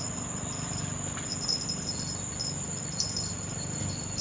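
Insect chorus: a steady, high-pitched shrill drone, with a second, flickering insect trill just beneath it.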